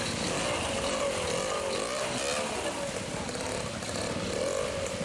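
BSA Bantam two-stroke single trials motorcycle picking its way up a rocky stream bed, its revs rising and falling with the throttle. The fast-flowing stream rushes beneath it.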